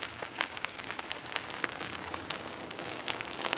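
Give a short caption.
Bicycle tyres rolling over a gravel path: a continuous crunching crackle of small stones under the wheels that swells and eases in waves as the ride goes on.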